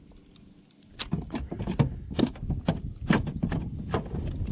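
Irregular clicks and knocks, about three a second after a quiet first second, from a fishing rod, casting reel and metal blade bait being handled in a boat.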